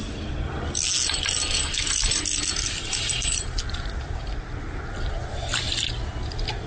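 Metallic whirring and clicking from a spinning reel as a hooked panfish is cranked in. The longest spell is about a second in and lasts a few seconds, with a shorter one near the end. Wind rumbles on the microphone throughout.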